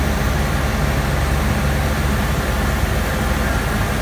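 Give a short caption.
Chencan 1325 CNC router running with a steady low machine hum.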